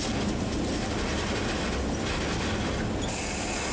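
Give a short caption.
Class 661 diesel locomotive (an EMD G16) running under way, its engine and the wheels clattering on the rails making a loud, steady din.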